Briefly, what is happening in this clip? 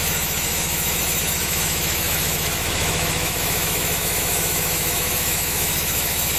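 A sawmill band saw running steadily as it cuts lengthwise through a large kruing (keruing) log, with a continuous machine drone throughout.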